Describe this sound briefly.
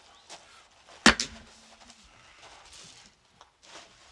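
Firewood being split by hand.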